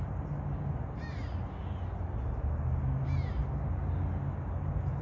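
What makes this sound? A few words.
crow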